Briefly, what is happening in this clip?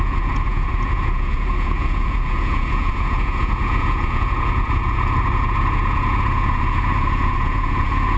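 Motorcycle engine running at road speed with wind noise on a handlebar-mounted camera.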